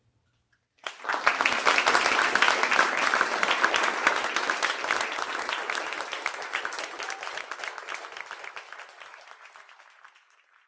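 Audience applause, breaking out suddenly about half a second in as a dense patter of many hands clapping, then dying away gradually until it is gone shortly before the end.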